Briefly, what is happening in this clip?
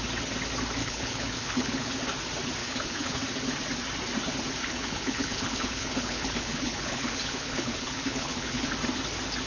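Steady rushing of running water, like a small stream, continuous and even.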